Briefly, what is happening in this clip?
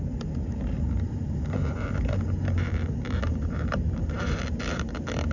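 A small screwdriver scraping and clicking inside the airbag release hole on the back of a Volkswagen steering wheel, probing for the airbag's spring clip. The scratches and light clicks are irregular.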